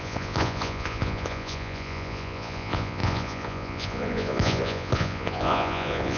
Soundscapes > Urban
Cancha baloncesto Valparaiso
Soundscape of people playing basketball in a street court.
Chile, field, game, Valparaiso